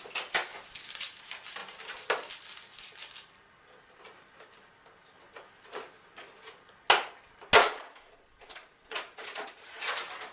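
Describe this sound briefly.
Polystyrene foam packaging and plastic wrap being handled and pulled apart: irregular rustling, crinkling and scraping with scattered clicks and knocks.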